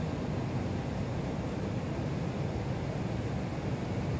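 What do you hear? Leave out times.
Steady cabin noise of a commercial airliner in flight.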